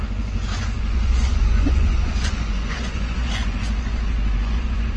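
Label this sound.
gorilla chewing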